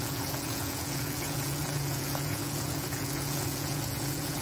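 Steady hum from an induction cooktop's cooling fan, under an even hiss of sliced vegetables frying in oil in the kadhai.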